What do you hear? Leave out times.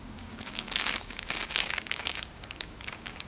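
Plastic wrapping of a McDonald's toy crinkling in irregular bursts as a squirrel monkey handles it, trying to unwrap it.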